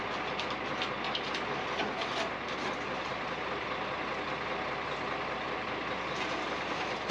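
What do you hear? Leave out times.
Grain truck engine running steadily while the truck is pulled up and straightened out, with a few sharp knocks and clunks.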